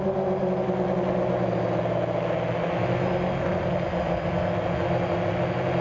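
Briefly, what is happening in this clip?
DJI Phantom quadcopter's electric motors and propellers humming steadily, heard from the camera mounted on the drone.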